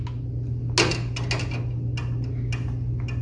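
Small clicks and taps of parts being handled, two sharper clicks among scattered light ticks, over a steady low hum.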